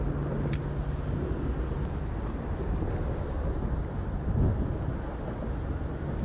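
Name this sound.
road traffic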